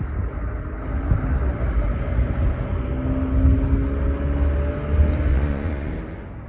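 Low rumble of a passing motor vehicle, with a steady engine tone that swells through the middle and fades away near the end. A few faint clicks sound over it.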